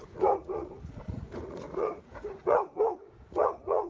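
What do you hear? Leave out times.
A golden retriever barking at another dog.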